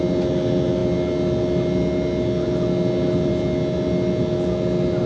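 Embraer E195's GE CF34-10E turbofans and airflow heard from inside the cabin under takeoff or climb power, a steady drone with a constant hum.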